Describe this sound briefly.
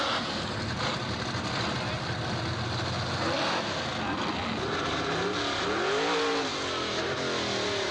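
Drag-racing cars' engines, loud.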